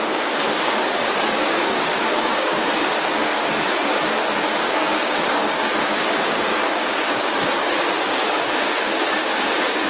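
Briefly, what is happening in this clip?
Glass bottle washing machine running, its water jets spraying hard inside the wash chamber onto upturned glass bottles: a loud, steady hiss of water.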